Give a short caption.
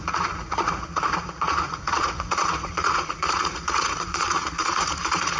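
Horse's hooves clip-clopping, growing louder as it approaches.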